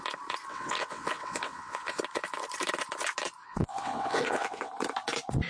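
Heavy cable cutters biting through the thick insulated charging cable of a Tesla Mobile Connector: a run of crackling, crunching snaps as the insulation and copper strands give way, densest about four seconds in.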